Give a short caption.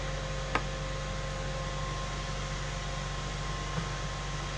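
A steady hum with scattered light knocks and clicks of a wooden spoon stirring barbecue sauce in a plastic mixing bowl.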